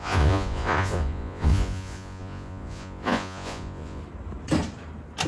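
A series of separate clunks and knocks, about six spread over a few seconds. Near the end a louder continuous noise sets in.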